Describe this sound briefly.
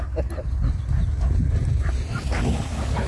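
Dogs, among them a Bernese mountain dog and Patterdale terriers, bounding through young wheat, the stalks rustling as they push through.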